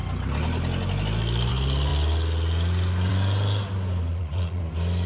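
A vehicle engine revs up, its pitch rising over the first couple of seconds, then runs steadily at the higher speed, with a few brief dips near the end.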